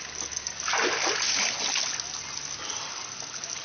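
Water splashing and pouring over a person bathing while standing in a tub of water, heaviest for about a second starting a second in.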